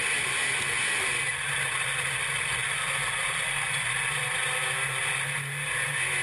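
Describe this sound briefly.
Dirt Modified race car's V8 engine at racing speed, heard from inside the cockpit: a loud, unbroken drone whose pitch rises and falls only slightly.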